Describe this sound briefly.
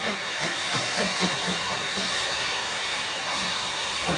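Steam locomotive blowing off a loud hiss of steam.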